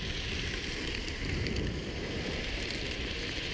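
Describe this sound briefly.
Steady rushing wind and tyre hiss of a vehicle moving along a wet road, with a few brief whooshing swells.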